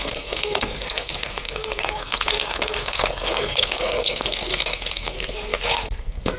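Hot oil crackling and spattering in a wok as shallow-fried boiled eggs are turned and lifted out with a metal spatula. The crackle is dense and full of sharp pops, and it cuts off suddenly near the end.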